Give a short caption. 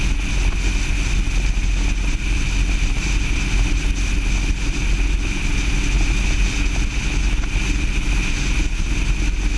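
A vehicle driving at steady road speed.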